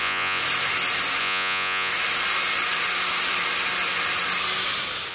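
Angle grinder with a wire wheel brush scrubbing a heat-treated steel sleeve that is spinning in a lathe chuck: a steady, dense hiss over the lathe's faint hum, fading out near the end.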